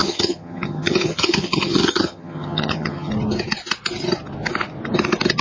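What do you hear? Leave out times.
Hammer tapping a steel pin punch wedged between the clutch centre nut and its tabbed lock washer, bending the washer's tabs back so the nut can be removed.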